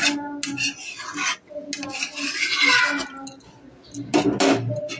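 Metal spoon stirring a thick simmering curry in a kadai, scraping and clinking against the pan several times, with a longer scrape about halfway through and a sharper knock near the end.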